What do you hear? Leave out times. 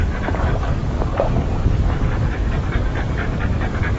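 French bulldog panting quickly and rhythmically in three bouts.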